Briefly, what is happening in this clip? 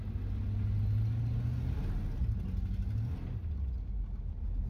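Junkyard 5.0 small-block Ford V8 in a Ranchero, heard from inside the cabin while driving.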